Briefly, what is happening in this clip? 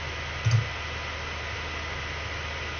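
Single computer mouse clicks.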